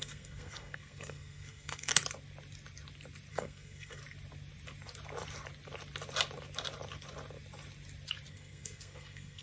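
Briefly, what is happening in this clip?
A domestic cat eating from a plastic bowl: faint, irregular chewing clicks.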